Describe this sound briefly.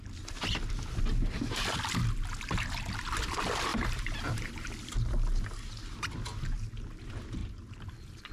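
Water splashing as a hooked bass thrashes at the surface beside the kayak and is scooped into a landing net.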